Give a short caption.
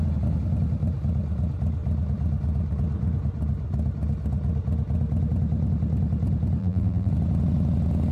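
A motor vehicle engine revving.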